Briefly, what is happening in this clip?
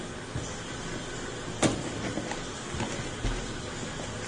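Handling noises from a tape-wrapped cardboard parcel being cut open with a knife.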